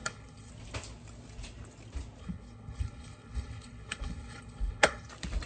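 A metal utensil stirring and scraping browned ground beef in a plastic colander to drain off the grease, with scattered clicks and taps against the colander. A sharper click comes a little after four and a half seconds in.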